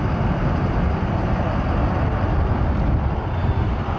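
Steady road noise of a vehicle driving on pavement: a loud, unbroken rumble and hiss that cuts in suddenly.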